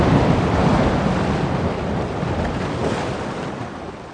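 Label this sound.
ocean waves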